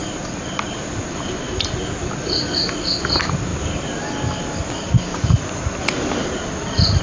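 A steady high-pitched insect chorus, cricket-like, with two short runs of three or four high notes and a few faint clicks and soft knocks.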